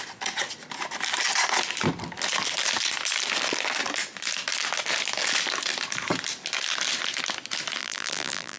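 Foil blind-box bag crinkling and crackling as hands pull it from its cardboard box and tear it open, with a few brief pauses.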